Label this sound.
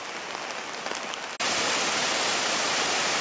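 river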